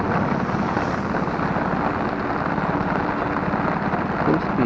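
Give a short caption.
Rain falling on an umbrella held over the microphone, very loud: a dense, steady patter of drops on the canopy.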